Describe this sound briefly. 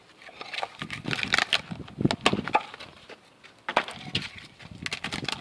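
Cast tiles being released from their moulds: irregular knocks, taps and cracking sounds as the moulds are struck and the tiles come free.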